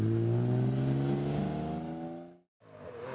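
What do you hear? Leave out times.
A car's engine accelerating past.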